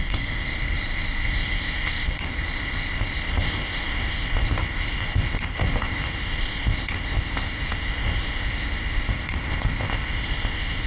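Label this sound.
mouse click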